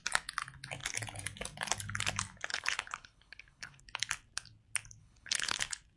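Crinkling plastic wrapper of an individually wrapped hard candy being twisted, pulled and bitten at, in two long bouts of crackling, without tearing open.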